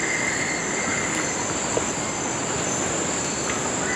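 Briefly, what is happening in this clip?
Rainforest insects buzzing steadily, with a faster pulsing chirp above the drone throughout. Birds call over it.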